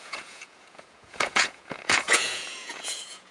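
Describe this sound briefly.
Bedsheets rustling and scuffing as a kitten scrambles and rolls on a bed.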